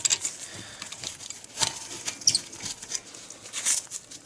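Ratchet wrench clicking in short, irregular runs with small metal clinks as it backs out a brake caliper bolt.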